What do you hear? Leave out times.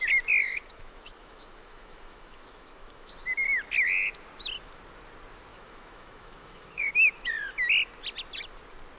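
Common kestrels calling: a few short, separate rising calls.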